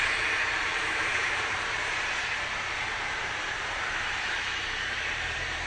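Steam hissing loudly and steadily from a BR Standard Class 4MT tank locomotive, easing off a little near the end.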